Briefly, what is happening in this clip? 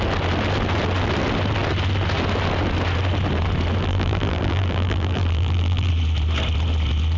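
Drag car's engine running at low speed as the car rolls along, with heavy wind buffeting the microphone.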